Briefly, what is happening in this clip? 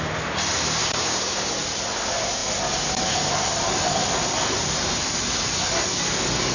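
Compressed-air paint spray gun hissing steadily as it sprays paint onto a steel vehicle chassis frame.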